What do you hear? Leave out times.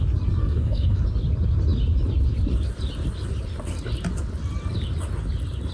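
Wood fire burning in an open hearth: a low steady rush with a few sharp crackles.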